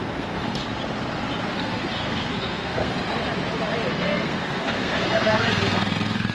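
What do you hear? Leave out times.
Busy street traffic with vehicle horns.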